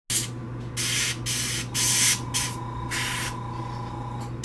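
Airbrush spraying paint in about seven short hissing bursts as the trigger is pressed and released, over a steady low hum.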